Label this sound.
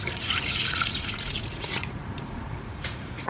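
pouring milk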